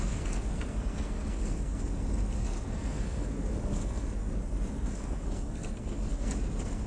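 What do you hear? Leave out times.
Car driving in town traffic heard from inside the cabin: a steady low engine and road rumble.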